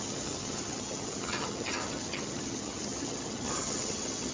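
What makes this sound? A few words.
sizzling meat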